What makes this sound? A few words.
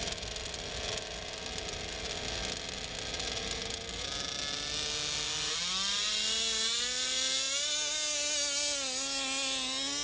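model engine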